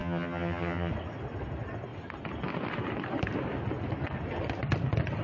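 Aerial fireworks display: shells bursting in a dense, continuous run of booms and crackle, with sharp bangs standing out about three and a half and five seconds in.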